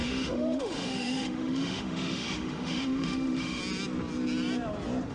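Dirt bike engine running close to the microphone as the rider rides along, its pitch rising and falling with the throttle, with a quick rev about half a second in.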